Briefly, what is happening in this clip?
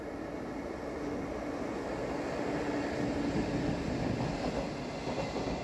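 EF65 electric locomotive and two Hoki 800 ballast hopper wagons passing through a station without stopping, wheels clattering over the rail joints. The sound builds as the locomotive comes alongside.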